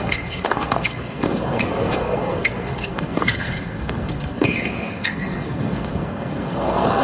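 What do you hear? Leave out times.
Tennis rally on a hard court.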